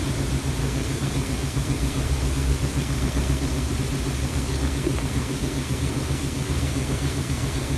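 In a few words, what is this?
hum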